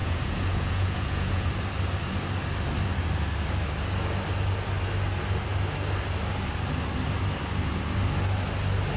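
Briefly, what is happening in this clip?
Brand-new Rotec R2800 seven-cylinder radial aircraft engine running steadily on a test stand during its first warm-up run.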